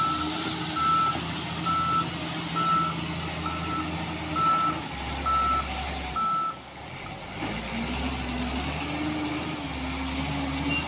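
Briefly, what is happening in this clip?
Diesel wheel loader working among ballast stone, its engine revving up and down as it moves.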